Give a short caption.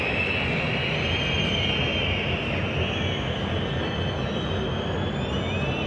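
Football stadium crowd noise: a steady din of many fans' voices from the stands.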